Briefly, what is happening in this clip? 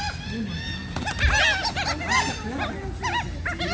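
A flock of laughing gulls calling over one another in bursts of short arched cries as they squabble over food.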